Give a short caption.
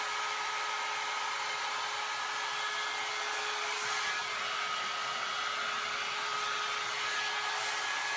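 John Frieda Salon Style 1.5-inch hot air brush running steadily: an even rush of blown air with a constant motor whine.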